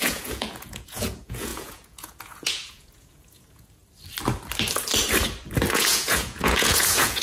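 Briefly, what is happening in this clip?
Hands squeezing, pressing and stretching a large mass of slime, making dense sticky squishing, popping and crackling sounds in runs, broken by two short pauses.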